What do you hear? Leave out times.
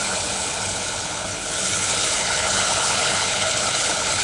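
Water hitting hot oil and fried spice masala in an aluminium pressure cooker.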